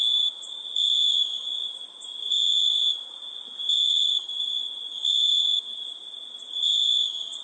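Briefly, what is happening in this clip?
Crickets chirping at night.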